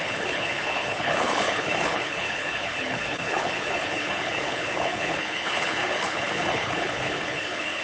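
Electric hand mixer running steadily with a high whine, its beaters whisking egg into a brown-butter and sugar mixture in a glass bowl.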